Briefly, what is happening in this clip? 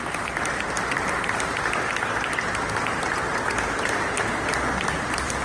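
Audience applauding steadily.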